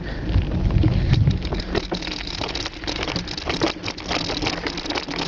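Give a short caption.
Bicycle rolling over a rough road, with a continuous crackle of tyres on grit and a rattle of the bike and the camera jostling.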